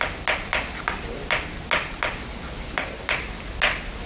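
Chalk tapping on a chalkboard as characters are written: a string of faint, sharp clicks at uneven spacing, about three a second.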